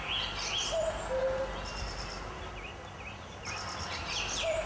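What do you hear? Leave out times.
Songbirds singing.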